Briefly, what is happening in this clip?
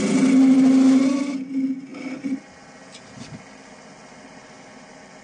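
Wood lathe spinning a bowl blank while a hand-held turning tool cuts it.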